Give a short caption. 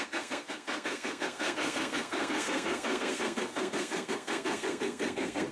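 Steam locomotive working hard up a bank with a train of coaches.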